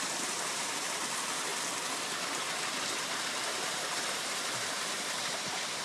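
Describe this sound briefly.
Steady outdoor hiss.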